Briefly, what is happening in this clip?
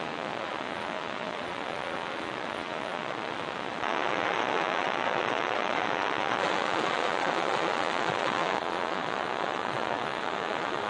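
A river rushing over rocks in rapids, a steady rush of water.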